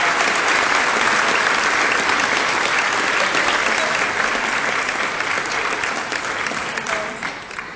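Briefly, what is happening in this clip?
Audience applauding.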